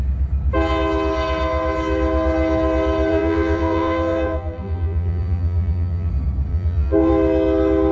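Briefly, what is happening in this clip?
Union Pacific diesel locomotive's multi-chime air horn sounding a long blast, a short one.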